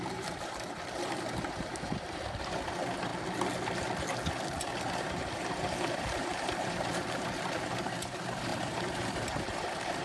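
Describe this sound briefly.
A machine running steadily.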